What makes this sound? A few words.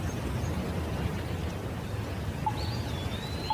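rain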